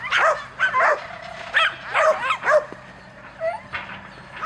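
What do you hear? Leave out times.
Small dog yapping over and over in quick, high-pitched barks.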